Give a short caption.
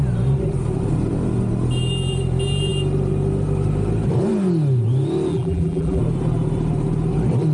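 Kawasaki Z900's inline-four engine running at low speed in traffic, its revs dipping and rising a couple of times with throttle changes.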